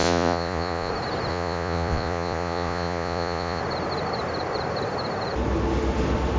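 Outdoor ambience: a steady, fast-pulsing high-pitched trill over faint background hiss, which cuts out near the end as a steady low rumble starts.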